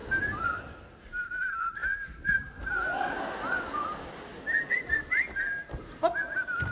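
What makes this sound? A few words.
whistling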